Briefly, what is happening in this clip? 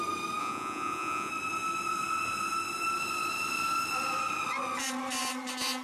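Fire apparatus sirens and air horns on the way out of the station. A siren winds up from a low growl to a high steady wail and holds.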